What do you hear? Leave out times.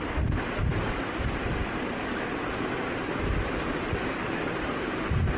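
Egg-filled dough pouches deep-frying in oil in a kadai over a low flame: a steady, even sizzle, with a few soft knocks as the slotted spatula turns them.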